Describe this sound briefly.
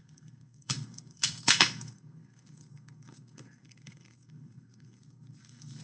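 Sealed packaging being torn open.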